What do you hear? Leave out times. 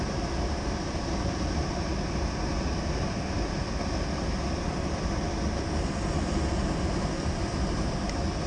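Steady rush of air and motor hum from a Trane fan-powered box's blower running, heard up close at its open filter access.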